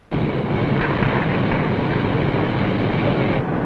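Steady roar of a shipyard furnace heating steel frame ribs red hot. It starts abruptly a moment in.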